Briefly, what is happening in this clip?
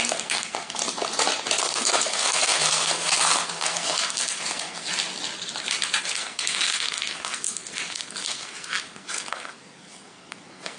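Paper wrapper crinkling and crackling as a jelly tablet is unwrapped and broken into pieces.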